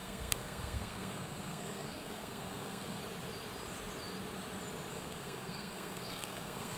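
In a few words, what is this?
insects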